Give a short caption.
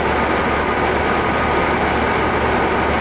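KiHa 48 diesel railcar standing at a platform with its engine idling.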